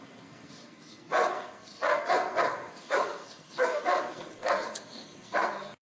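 Bull terrier barking, about nine barks in quick succession starting a second in; the sound cuts off abruptly near the end.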